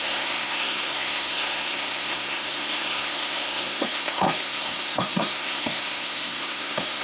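Rabbit pieces sizzling in hot olive oil in a frying pan, a steady frying hiss. From about three and a half seconds in come several short light clicks of metal tongs handling the meat.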